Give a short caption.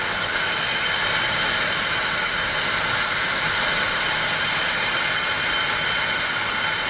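Scooter engine running at a steady cruising speed, heard on board, with wind and road noise over it.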